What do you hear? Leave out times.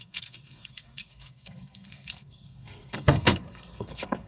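Car door opening and shutting and the trunk lid being opened: a series of separate clunks and knocks.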